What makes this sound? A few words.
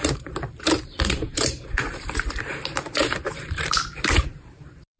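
slime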